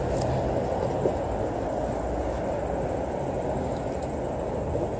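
Street noise: a steady low rumble of wind on the microphone, mixed with car traffic at the street corner.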